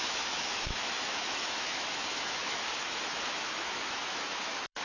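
Rushing whitewater of a mountain river, a steady hiss of churning rapids. A single sharp click sounds about a second in, and the sound cuts out briefly twice.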